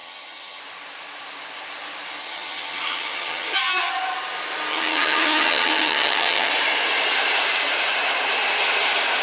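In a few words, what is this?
passenger train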